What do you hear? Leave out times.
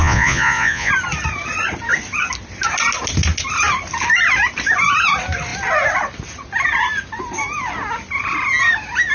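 A litter of puppies whining and yipping together: high, wavering cries overlapping almost without a break.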